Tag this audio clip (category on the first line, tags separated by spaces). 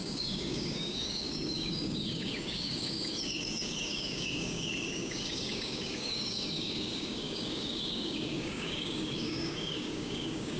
Soundscapes > Nature
Dendrophone artistic-intervention natural-soundscape data-to-sound weather-data raspberry-pi nature field-recording phenological-recording alice-holt-forest soundscape sound-installation modified-soundscape